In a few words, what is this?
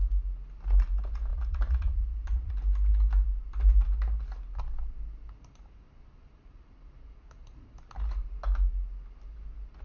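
keyboard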